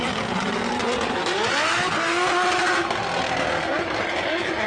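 Drift cars sliding sideways: the engines rev hard, their pitch rising and falling again and again, over the hiss of spinning, smoking tyres.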